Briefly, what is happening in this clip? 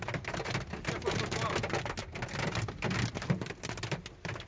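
Hail and heavy rain drumming on a car's roof and windscreen, heard from inside the cabin: a dense, rapid patter of strikes.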